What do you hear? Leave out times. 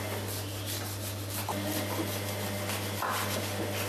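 Chef's knife slicing through an orange on a wooden cutting board.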